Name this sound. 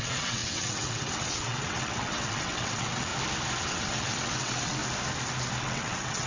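water tap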